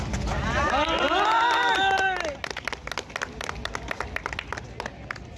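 Several voices at a kabaddi match shouting together, rising and falling in pitch for about two seconds, followed by quick, uneven hand clapping, several claps a second, which lasts almost to the end.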